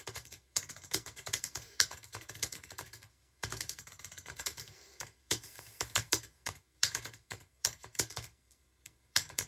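Fast, loud typing on a computer keyboard: rapid key clicks in runs broken by short pauses.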